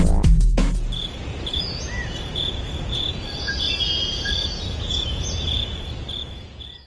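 The tail of a drum-and-bass track ends about half a second in. Crickets then chirp steadily in a high, pulsing trill over a faint low hiss, and the sound cuts off suddenly near the end.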